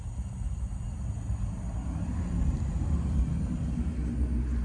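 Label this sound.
air conditioner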